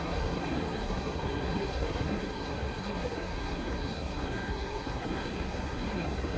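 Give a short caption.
Freight train of aggregate hopper cars rolling past at a grade crossing: a loud, steady rumble of steel wheels on the rails that does not let up.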